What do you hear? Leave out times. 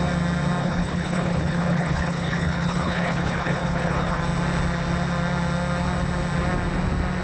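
Hobby multicopter's electric motors and propellers whirring steadily in flight, recorded close up from on board. Their pitch wavers slightly as the throttle changes.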